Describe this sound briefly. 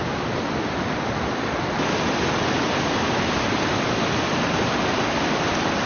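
River rapids rushing over rocks.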